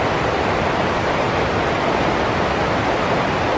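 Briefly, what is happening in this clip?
Small rocky stream rushing over a low cascade: a steady, even rush of white water.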